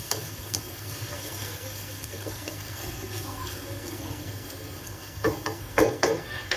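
Wooden spatula stirring sliced onions frying in a steel wok, scraping and knocking against the pan, with a few louder knocks near the end over a steady low hum.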